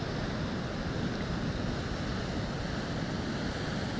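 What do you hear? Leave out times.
Ocean surf: waves breaking and washing in over a sea wall, a steady rushing that swells a little with each wave.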